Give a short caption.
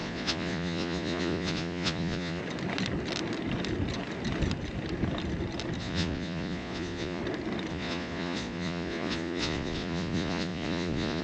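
Carrera Hellcat mountain bike being ridden over uneven ground: a steady rumble of tyres with frequent sharp rattles and clicks from the bike.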